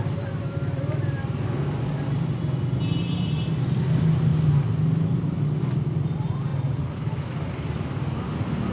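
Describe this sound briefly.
Motorcycle engine running steadily at low speed in slow, congested street traffic, with the hum of the surrounding vehicles.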